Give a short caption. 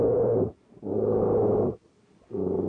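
A bear growling.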